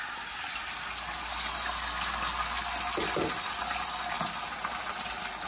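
Egg omelette mixture sizzling in a hot frying pan. The hiss starts suddenly as it goes into the pan and runs on steadily.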